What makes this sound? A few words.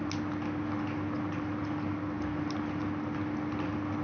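cat eating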